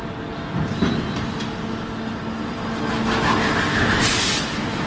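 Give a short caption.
Raute veneer peeling line running, a steady machinery hum with a faint steady tone.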